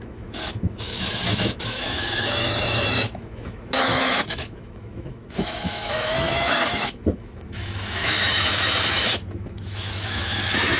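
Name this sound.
cordless drill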